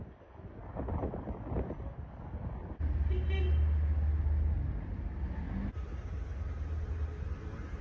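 Outdoor street ambience with traffic noise and faint voices. About three seconds in it cuts abruptly to a louder, steady low rumble, then near the end to a lighter steady noise.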